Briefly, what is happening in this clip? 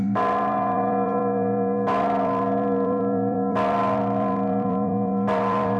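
Large bronze blagovest church bell of about two tonnes, rung by hand with a rope on its clapper.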